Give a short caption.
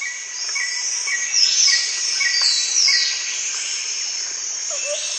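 Night-time outdoor ambience of insects and crickets.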